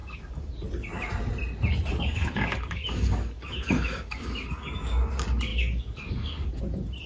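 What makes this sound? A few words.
birds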